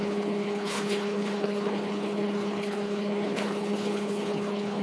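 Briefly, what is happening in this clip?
Paper rustling and light wooden knocks as a roll of paper is spread on a wooden workbench and a thin wooden frame is set on it.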